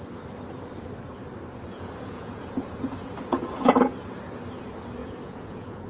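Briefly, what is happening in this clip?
Many honey bees buzzing steadily, a hum with a clear pitch.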